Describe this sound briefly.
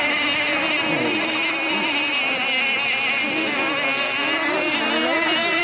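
High-pitched whine of radio-controlled model tunnel boats' small engines running flat out, the pitch wavering up and down as they race around the course.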